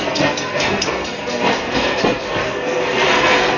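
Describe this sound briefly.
Vintage electric streetcar (New Orleans Public Service car 832) running on track, heard from inside the car.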